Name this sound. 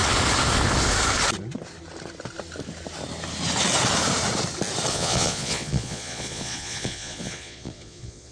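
wind noise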